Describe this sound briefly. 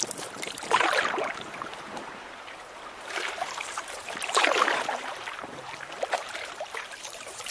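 Canoe paddle strokes in the water.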